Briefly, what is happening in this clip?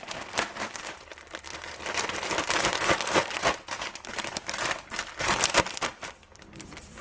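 A Ziploc bag of chocolate-coated cereal and powdered sugar being shaken: plastic rustling and cereal pieces rattling and swishing inside, in a steady, uneven stream of quick clicks.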